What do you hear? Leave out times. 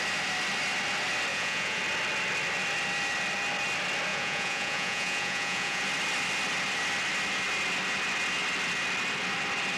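Steady, loud machine noise.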